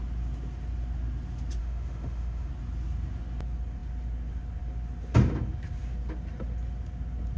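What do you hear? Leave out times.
Steady low motor rumble of a food truck's running machinery, with a thin steady hum over it. A few sharp knocks and clatters stand out.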